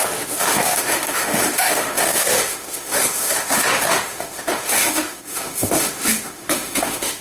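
Cardboard packaging being handled: the flaps of a cardboard box insert pulled open and folded back by hand, with irregular scraping, rustling and small knocks, loudest about two and a half and four seconds in.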